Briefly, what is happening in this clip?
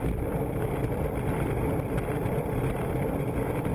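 Large urethane skateboard wheels rolling steadily over coarse asphalt, a loud continuous rumble picked up through a camera mounted on the board itself, along with the vibration of the truck.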